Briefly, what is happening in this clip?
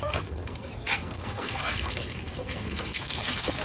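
Several guinea pigs squeaking, with short chirps and calls, and shuffling through straw bedding close by, over a steady patter of rain.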